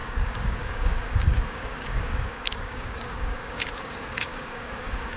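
Honey bees buzzing steadily over an opened hive, with a few light clicks and some soft low rumbles in the first half.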